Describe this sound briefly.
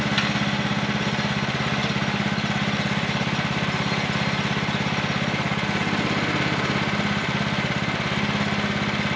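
Norwood LumberMate LM29 sawmill's gas engine running steadily.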